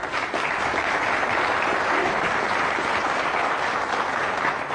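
Studio audience applauding, a dense steady clapping that begins to die away near the end.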